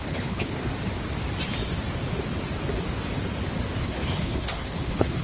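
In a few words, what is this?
cricket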